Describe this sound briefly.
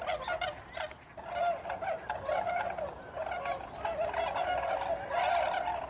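A flock of swans calling, many overlapping high calls in a steady chorus.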